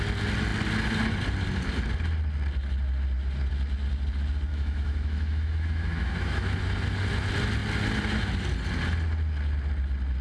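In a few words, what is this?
race truck engine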